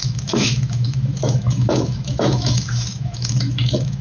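Wooden spoon stirring thick, porridge-like haleem in a non-stick pan: a string of irregular wet squelching strokes.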